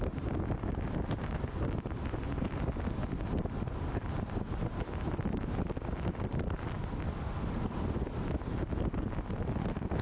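Heavy wind buffeting the microphone of a camera riding on a vehicle at highway speed, a loud, steady low rush with road noise underneath.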